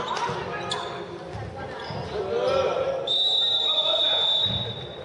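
A handball bouncing on a sports hall floor, with players calling out, echoing in the large hall. Midway a high, steady whistle-like tone holds for nearly two seconds.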